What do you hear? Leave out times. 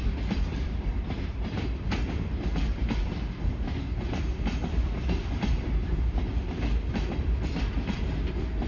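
Long freight train of open-top gondola wagons rolling past, a steady low rumble of wheels on rails with many short clicks and knocks.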